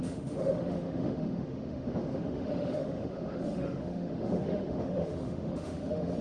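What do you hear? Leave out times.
A Korail Nuriro electric multiple unit running at speed, heard from inside the carriage.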